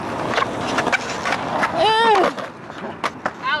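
Skateboard wheels rolling on concrete with several sharp clacks of the board in the first two seconds, then a man laughing about two seconds in.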